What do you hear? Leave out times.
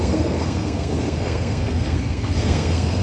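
A diesel locomotive hauling a catenary maintenance train past.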